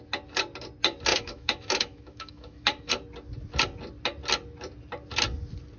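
Hand ratchet clicking in short, uneven strokes as the nuts on a new upstream O2 sensor's exhaust studs are tightened with little room to swing. The clicks thin out about five and a half seconds in.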